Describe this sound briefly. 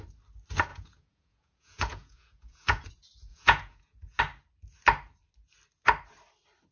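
Chef's knife slicing a red chili pepper on a wooden cutting board.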